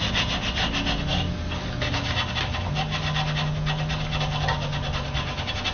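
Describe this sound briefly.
Scotch-Brite abrasive pad rubbed back and forth over a carved wooden ear in quick, even strokes, scuffing down dried shellac sanding sealer to take off the raised nibs before staining.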